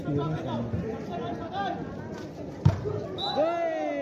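Crowd of spectators chattering and calling out at a volleyball match. A sharp smack of the volleyball being struck comes about three seconds in, followed by a long shout that falls in pitch.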